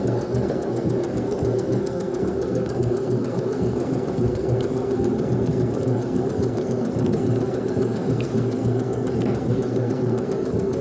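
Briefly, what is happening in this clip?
Modified Honda generator with a magnet rotor spinning on a test run, giving a steady mechanical whir and hum.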